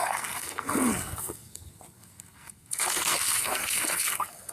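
Freshly landed fish flapping and splashing on the wet, muddy bank while it is handled off the hook, in two bouts of wet slapping and sloshing, the second about three seconds in.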